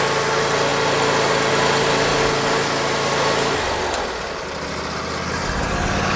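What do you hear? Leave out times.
John Deere LA145 lawn tractor's 22-horsepower V-twin engine running steadily, just started off a booster because its battery is low.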